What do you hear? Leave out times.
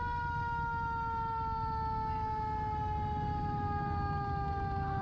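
A siren winding down, its single tone falling slowly and steadily in pitch, over a low steady rumble.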